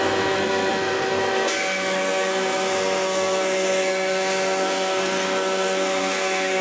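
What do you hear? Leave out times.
Logosol H410 planer-thicknesser running together with its dust extractor, a steady whine.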